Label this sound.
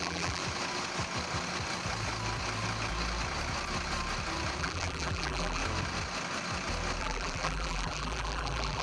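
bus engine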